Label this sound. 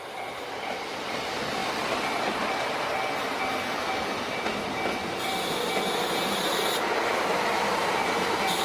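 train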